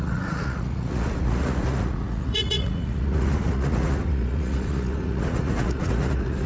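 Road noise from riding a scooter in traffic: a steady low rumble of wind and engine, with one short vehicle-horn beep about two and a half seconds in.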